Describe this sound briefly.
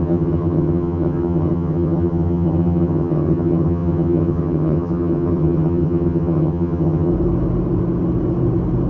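Steady airliner cabin noise during the descent.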